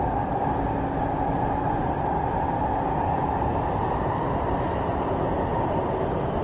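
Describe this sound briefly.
Kaohsiung MRT Red Line metro train running through its underground section, heard from inside the car: a steady rumble of wheels on track with a constant hum from the running gear, and a few faint clicks.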